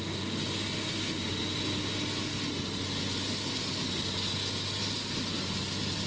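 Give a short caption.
New Holland T7.210 tractor running steadily under load as it pulls a Massey Ferguson 186 small square baler that is working, baling straw.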